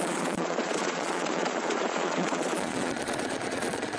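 A gas torch flame hissing and crackling against a fabric sample in a burn test. About three seconds in, an electric sewing machine starts stitching at a fast, even rate.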